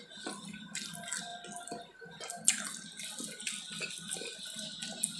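Fingers mixing and scooping rice and side dishes on a ceramic plate: faint, scattered wet clicks and soft taps, with one sharper tap about two and a half seconds in.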